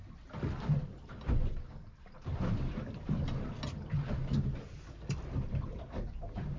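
Wind and water noise aboard an anchored fishing boat: a low, irregular rumbling that swells and fades, with a few faint clicks around the middle.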